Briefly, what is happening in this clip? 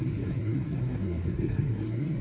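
Steady low rumble inside the cabin of a Boeing 777-300 airliner on final approach, heard from a window seat beside the engine.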